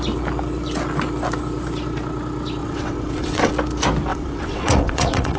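Rear split tailgate of a Toyota Land Cruiser 100-series being opened by hand: sharp clicks of the lower tailgate latch releasing about three and a half to four seconds in, then heavier clunks as the lower tailgate drops open about five seconds in, over a steady low hum.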